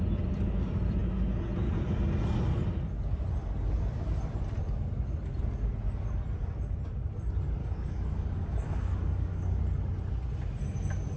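Cab noise of a Kenworth T680 semi truck under way: the diesel engine and tyres make a steady low rumble.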